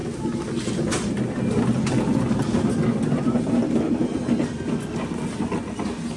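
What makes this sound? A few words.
supermarket ambience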